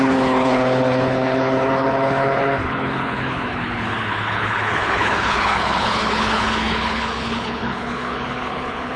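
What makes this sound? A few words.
car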